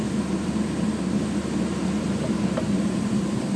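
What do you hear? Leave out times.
Steady running noise of a slow-moving car heard inside its cabin: a low engine hum with tyre and road noise.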